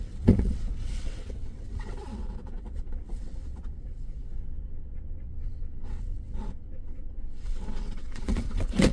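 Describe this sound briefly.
A car's engine running low, heard from inside the cabin, as the car pulls slowly into a parking space and stops.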